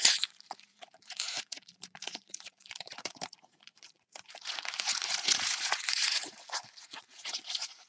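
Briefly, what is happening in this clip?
Foil trading-card pack wrappers crinkling and being torn open by gloved hands. Scattered short crackles.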